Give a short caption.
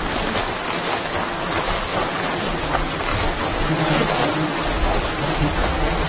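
A steady, high-pitched drone of insects calling, with light swishing and scattered ticks of footsteps through tall grass.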